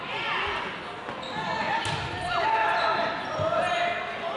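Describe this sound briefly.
Volleyball players and spectators calling and shouting in a large gymnasium during a rally, with several sharp smacks of the ball being hit and landing on the hardwood court.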